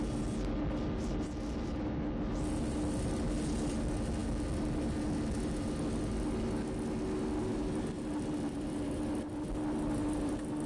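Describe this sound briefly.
Boeing 737 jet engines at takeoff power during the takeoff roll, heard from inside the cabin: a loud, steady drone over a low rumble.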